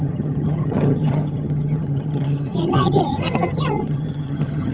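Steady low rumble of a car's engine and tyres heard from inside the moving car, with a voice speaking briefly about halfway through.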